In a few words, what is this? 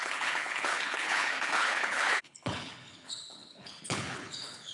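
applause, table tennis ball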